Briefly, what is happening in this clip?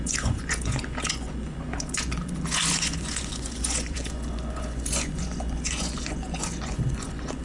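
Close-up crunching and chewing of crispy honey-glazed fried chicken as a person bites into the pieces and eats them.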